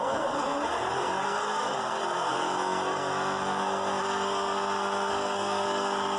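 Pickup truck engine revving hard during a burnout. The revs swing up over the first couple of seconds, then hold steady and high, and the sound cuts off abruptly near the end.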